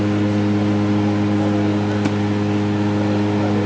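A steady low hum with even overtones, unchanging throughout, and a single sharp click about two seconds in.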